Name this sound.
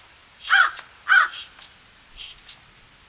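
crow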